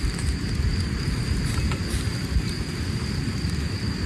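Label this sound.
cricket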